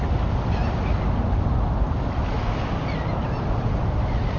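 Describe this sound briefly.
Steady wind rumbling on the microphone over small waves lapping on a sandy shore.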